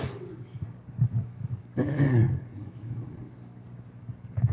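A person clearing their throat twice, at the start and again about two seconds in, with a few soft low knocks in between and near the end.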